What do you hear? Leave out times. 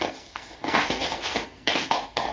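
Spoon scraping and stirring frosting in a small bowl in repeated, irregular strokes, mixing in yellow colouring.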